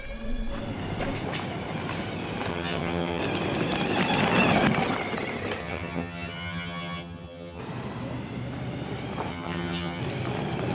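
Electric drive motor of an Outrider Coyote recumbent e-trike whining under load, its pitch rising and falling with speed over a rough rushing noise from the ride. The whine climbs and swells twice, near the middle and again near the end.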